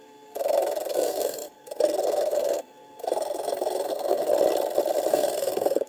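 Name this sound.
wood lathe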